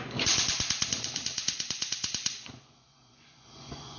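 Gas stove's electric spark igniter clicking rapidly, about ten clicks a second for about two seconds, as the burner is lit. The clicks are followed by a brief hush and then a faint steady hiss.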